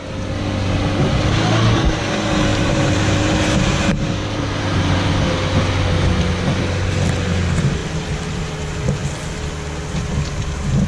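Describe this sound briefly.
Four-wheel-drive engines revving under load during a strap recovery on a muddy track.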